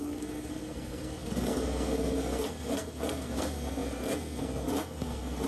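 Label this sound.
motorcycle engine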